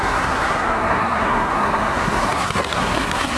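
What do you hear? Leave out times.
BMW 325i E36 with its 2.5-litre straight-six driving through a road tunnel alongside the car recording, a loud steady roar of engine, tyre and wind noise echoing off the tunnel walls, the engine note shifting slightly in pitch.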